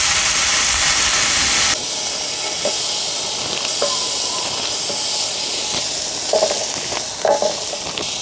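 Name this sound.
sizzling meat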